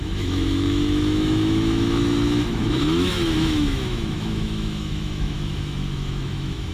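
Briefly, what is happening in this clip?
Suzuki Raider FU150's single-cylinder engine running under way, its pitch rising and falling with throttle and gear changes, with wind noise on the microphone.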